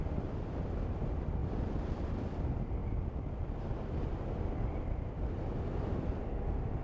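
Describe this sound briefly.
Heavy wind rush over a helmet-mounted camera's microphone on a moving motorcycle, with the Yamaha Tracer 9 GT's 890 cc three-cylinder engine running steadily underneath.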